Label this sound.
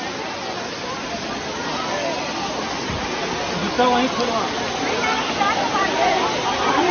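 waterfall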